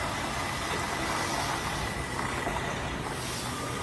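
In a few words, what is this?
truck engine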